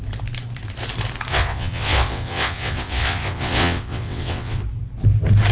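Foil wrapper of a 2018 Gold Standard football card pack crinkling and tearing as it is opened. The rustling runs from about half a second in until about five seconds, then briefly drops away.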